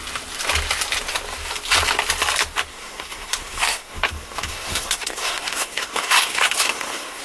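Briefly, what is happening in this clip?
Plastic cling film crinkling as it is peeled off a foam tray of raw meat: a run of sharp, irregular crackles.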